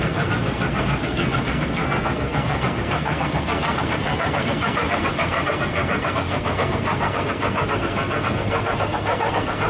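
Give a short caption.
A level crossing bell rings steadily.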